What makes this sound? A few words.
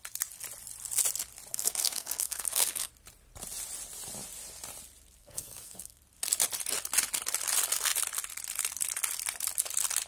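plastic packaging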